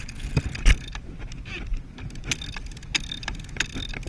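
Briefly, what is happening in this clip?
Wind and water rushing past a heeled sailboat.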